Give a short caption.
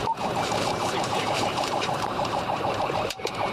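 Police patrol car siren cycling rapidly, heard from inside the pursuing car over road and engine noise.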